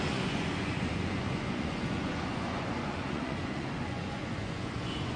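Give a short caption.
Freight train of cargo wagons rolling past close by, mixed with road traffic driving by in the foreground.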